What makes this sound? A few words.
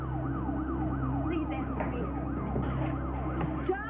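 siren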